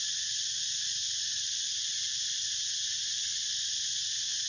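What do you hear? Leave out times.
Steady, high-pitched drone of an insect chorus that holds unchanged throughout.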